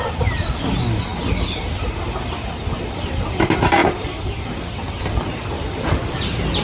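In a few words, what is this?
pot lid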